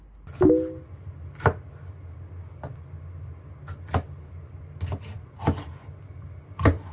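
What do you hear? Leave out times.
About eight sharp clinks of tableware during a meal.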